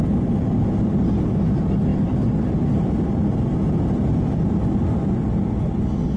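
Steady low rumble of an airliner's cabin as the jet rolls on the ground after landing, its engines and wheels running with no sudden change.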